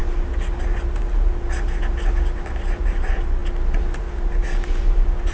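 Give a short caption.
Pen scratching across paper in short strokes as equations are written out, over a faint steady hum.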